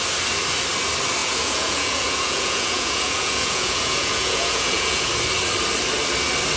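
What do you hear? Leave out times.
Steady, even rushing noise with a few faint high steady tones running through it, like a room's ventilation or machinery hum.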